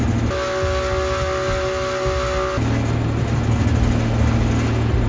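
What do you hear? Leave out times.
Okada Seiko W280 Speed Mill's motor and bladed rotor running steadily at about 2,280 rpm, a constant low hum.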